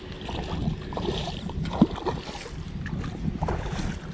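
River water sloshing and splashing, with a brief sharp sound about two seconds in.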